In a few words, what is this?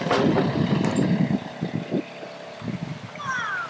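wind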